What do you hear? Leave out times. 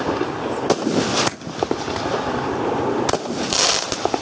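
Lesli 'Royal Rain' firework shooting shot after shot without a break: many sharp bangs of launches and bursts over a dense crackling of bursting stars.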